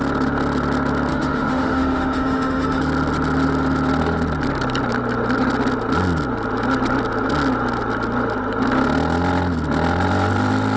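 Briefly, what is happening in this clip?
Gas Gas 450 Wild HP's engine running under way, mostly holding a steady pitch, with the pitch dropping and climbing back several times as the throttle is eased and reopened.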